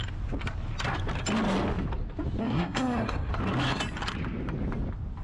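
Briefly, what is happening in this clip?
Tractor-trailer's diesel engine running as the rig turns, a steady low rumble with scattered knocks and rattles.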